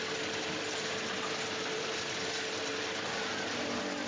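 Steady, rapid mechanical clicking and rattling, like a ratchet or gear mechanism.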